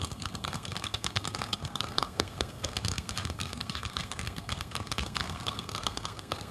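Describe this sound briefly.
Fingernails tapping and scratching quickly on an LED face mask, a dense, uneven run of small clicks.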